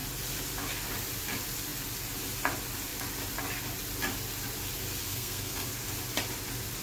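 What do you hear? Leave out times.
Onion-tomato masala sizzling steadily in a pan while a metal spatula stirs it.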